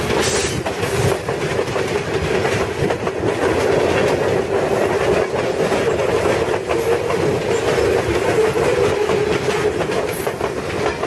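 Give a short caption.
Freight cars, mostly tank cars, rolling past on steel wheels.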